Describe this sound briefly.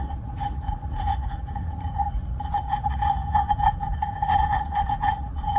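A beaded kaleidocycle of glass seed beads turned and flexed between the fingers.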